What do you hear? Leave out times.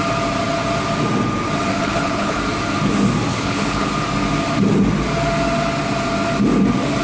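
Large-format inkjet printer printing, its print-head carriage sweeping back and forth across the media.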